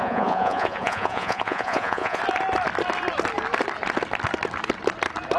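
A small football crowd clapping, with voices calling out over the applause.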